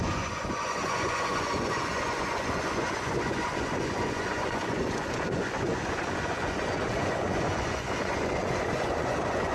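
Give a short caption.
Moped engine running at steady road speed, with wind rushing over the microphone.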